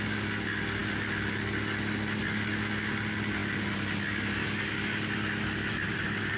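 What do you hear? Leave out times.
Diesel engine of a SEM 917 motor grader running steadily under load as it grades soil with its blade down.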